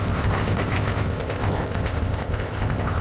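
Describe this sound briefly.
Horse-drawn carriage speeding along a paved street: running hoofbeats with the rumble and clatter of its wheels.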